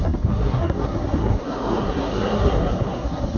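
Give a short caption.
Off-road 4x4 driving through deep snow, heard from inside the cab: a steady rumble of engine and tyres working through the snow.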